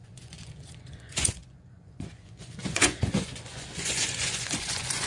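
Plastic packaging crinkling as plastic-wrapped wallets are handled, starting about halfway through. One short click comes a little under one and a half seconds in.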